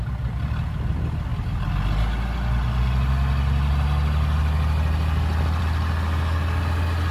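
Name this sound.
diesel engine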